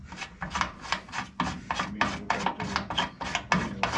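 Threaded filler cap being twisted on the welded aluminium filler neck of a water-methanol injection tank: a quick, even run of rasping scrapes, about five a second.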